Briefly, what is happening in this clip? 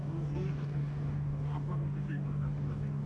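Steady low hum of a boat engine running in the harbour, holding one pitch throughout, with faint voices of people walking nearby.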